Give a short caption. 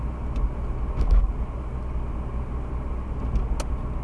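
Steady low tyre and road rumble of a car driving at speed, heard from inside the cabin.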